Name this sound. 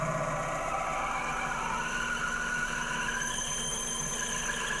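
metal lathe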